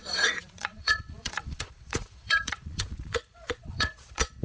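Knife chopping peeled spices on a cutting board: a quick, irregular run of sharp knocks, about three to four a second, some with a short ring from the blade.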